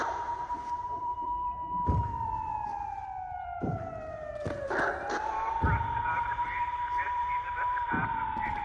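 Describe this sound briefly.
A siren wailing slowly: it rises to a held high note.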